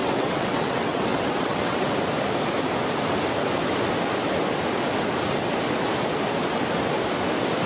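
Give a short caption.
Steady rushing of river water, an even hiss with no separate splashes.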